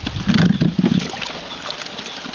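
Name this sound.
water sloshing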